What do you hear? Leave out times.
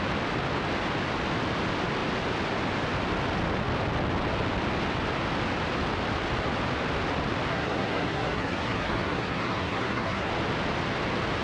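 Steady, loud rush of wind over the microphone of a camera mounted on a tandem hang glider in flight, from the airflow past the wing.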